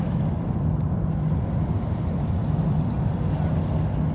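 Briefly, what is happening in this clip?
Wind rumbling on the microphone over a steady low drone.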